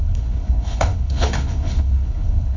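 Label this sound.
ruler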